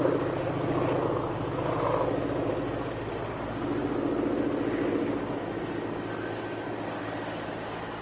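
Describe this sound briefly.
North American SNJ-3 Texan's Pratt & Whitney R-1340 Wasp nine-cylinder radial engine and propeller running during aerobatics.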